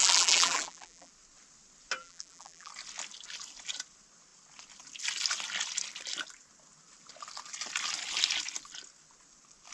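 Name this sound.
pouring milk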